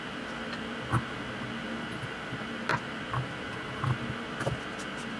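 Small hex driver turning the center screws of an RC beadlock wheel: a few light metallic clicks and ticks of tool and screws, with one sharper click about two and a half seconds in, over a faint steady room hum.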